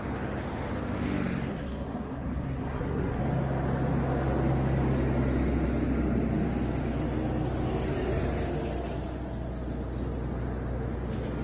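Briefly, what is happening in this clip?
Expressway traffic going past: a steady rumble of cars and trucks.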